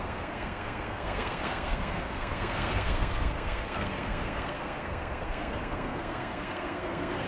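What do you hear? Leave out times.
Wind buffeting the microphone in gusts over a steady wash of sea and water noise.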